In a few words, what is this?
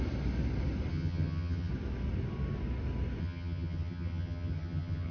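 train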